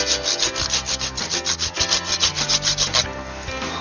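Hand saw cutting through the lower branches of a freshly felled spruce with quick, even rasping strokes that stop about three seconds in.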